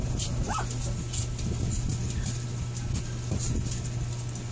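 Shih tzus on a bed, giving a brief whine early on, with scattered knocks and rustling clicks over a steady low hum.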